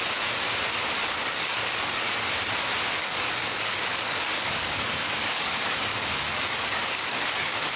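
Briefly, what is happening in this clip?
Steady rain falling on garden foliage and a wet flagstone patio, an even continuous hiss.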